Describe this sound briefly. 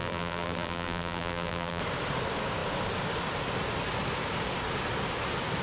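Small waterfall on a creek, water rushing steadily.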